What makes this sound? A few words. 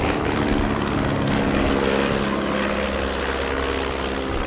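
light aircraft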